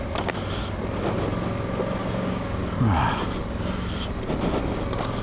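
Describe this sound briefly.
Honda Africa Twin adventure motorcycle's parallel-twin engine running at low, fairly steady revs as the bike picks its way down a rough, overgrown dirt track, with frequent short knocks and scrapes over it.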